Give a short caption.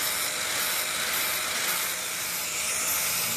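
Small high-speed electric power tool running steadily with a hissing, grinding noise.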